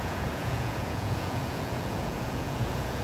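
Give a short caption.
Atlantic surf breaking and washing up the beach, a steady rushing noise with a low rumble, mixed with wind buffeting the microphone.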